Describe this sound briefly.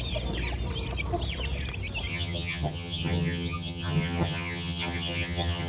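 A flock of young Aseel and Erode chicks peeping and cheeping continuously, many short high calls overlapping.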